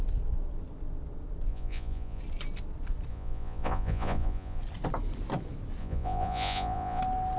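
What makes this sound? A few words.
car keys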